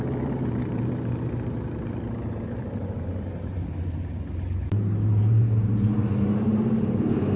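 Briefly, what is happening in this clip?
Exhaust of a Dodge Charger Scat Pack's 392 Hemi V8, running loud and deep through 5-inch tips with the mid-muffler and resonators deleted.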